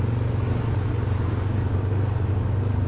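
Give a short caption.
ATV engine running at a steady speed with little change in pitch.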